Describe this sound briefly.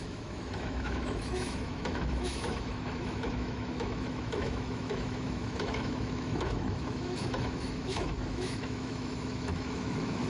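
Mack LEU garbage truck with a McNeilus Atlantic body running.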